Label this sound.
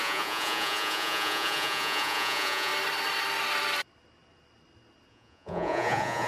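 disc sander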